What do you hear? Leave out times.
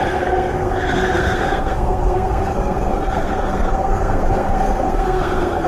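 Electric mini bike's motor and chain drive running steadily while riding, a held whine of several tones over tyre and wind noise.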